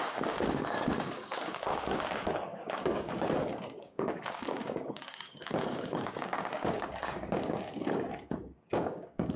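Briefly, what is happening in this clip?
Fireworks going off in a dense, continuous barrage of sharp bangs and crackles, with two brief lulls.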